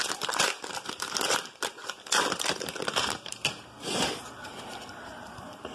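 A trading card pack wrapper being torn open and crinkled by hand, with dense crackling that thins out and stops after about four seconds.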